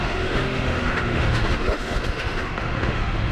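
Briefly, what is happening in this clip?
Can-Am Maverick X3 side-by-side's turbocharged three-cylinder engine revving up and down again and again as the throttle is worked on a dirt trail, over a steady rumble of tyres and wind.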